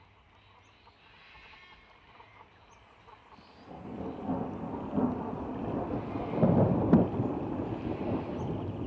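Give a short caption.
Thunder rolling.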